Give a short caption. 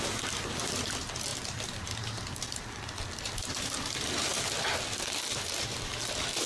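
Hands rubbing and sliding over skin and cloth during a neck and back massage: soft, irregular swishing and rustling.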